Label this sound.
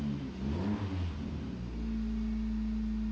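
car engine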